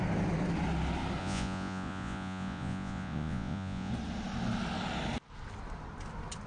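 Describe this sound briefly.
A car passing by.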